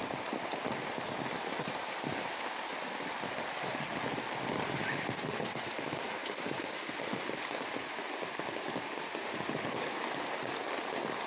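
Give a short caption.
Steady rain falling on broad-leaved plants and wet ground: a dense patter of drops over a continuous hiss.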